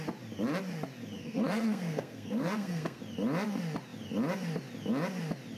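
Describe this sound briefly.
Triumph Daytona 675's inline three-cylinder engine through a race-version Arrow exhaust, revved in about a dozen quick, evenly spaced throttle blips, each rising and falling in pitch.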